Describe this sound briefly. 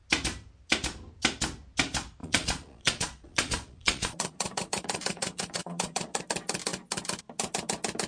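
Air-powered pin nailer firing pins into plywood.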